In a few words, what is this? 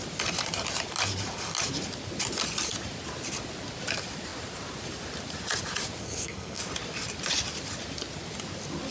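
paper handling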